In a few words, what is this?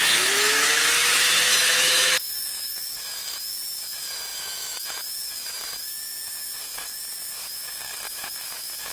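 angle grinder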